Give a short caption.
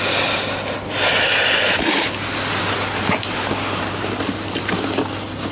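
Luggage strap being handled and threaded around a motorcycle's rail: rustling and scraping of the strap webbing and fabric.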